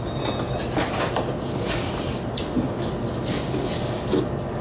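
Children eating noodles: faint slurps and occasional clicks of chopsticks and a fork, over a steady low hum.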